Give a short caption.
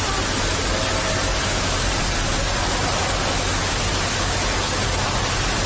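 Steady hiss and low hum of an open microphone.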